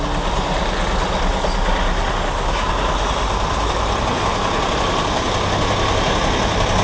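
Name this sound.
truck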